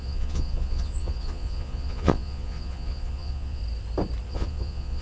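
Crickets chirping in steady, evenly repeating pulses, with a few footsteps and knocks on wooden porch boards and a brief high squeak about a second in.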